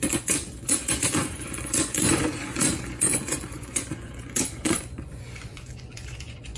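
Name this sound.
spinning top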